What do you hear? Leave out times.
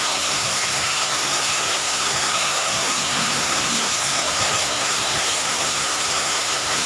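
Waterfall pouring down rock into a pool: a steady rushing and splashing of falling water, even throughout.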